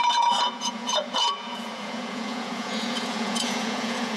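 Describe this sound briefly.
Metal clinking and ringing as a steel cylinder liner is handled and seated in a truck engine block.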